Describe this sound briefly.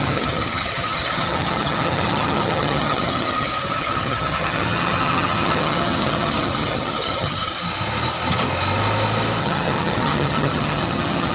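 JCB backhoe loader's diesel engine working as it pushes stones, its pitch rising and falling again and again as it revs up and down.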